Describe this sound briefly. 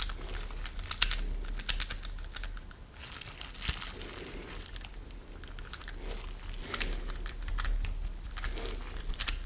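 Plastic cling film crinkling and rustling under gloved hands and a tattoo machine, with frequent light clicks and a few sharper taps scattered through.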